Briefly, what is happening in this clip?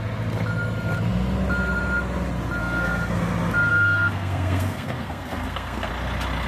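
Backhoe loader's diesel engine running.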